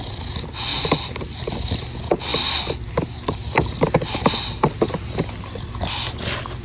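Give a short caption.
An English bulldog gnawing on a plastic child's booster seat: irregular sharp clicks and knocks of teeth on the hard plastic, with short hissy breaths between them.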